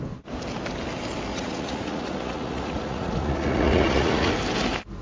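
Rushing wind on the microphone over the low rumble of a moving car, growing louder a little after three seconds in. The rushing starts and stops abruptly.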